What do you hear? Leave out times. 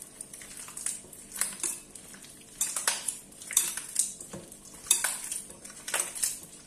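Hand squeezing and mixing soft butter and cheese in a glass bowl.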